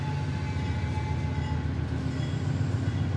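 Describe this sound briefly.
Diesel freight locomotive approaching with its engine rumbling low and steady, growing louder as it nears.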